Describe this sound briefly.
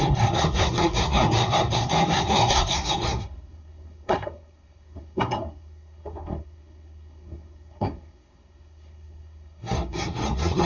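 Hand hacksaw cutting around the top edge of an old spark plug's metal shell clamped in a vise, in two spells of quick back-and-forth strokes. Between them come a few short clicks and knocks as the plug is loosened and turned in the vise.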